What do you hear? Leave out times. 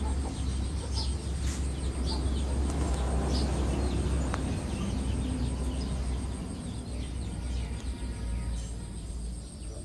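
Chickens clucking in the background.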